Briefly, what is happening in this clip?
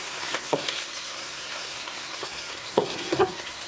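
Sliced onions deep-frying in hot oil in a wok: a steady sizzle.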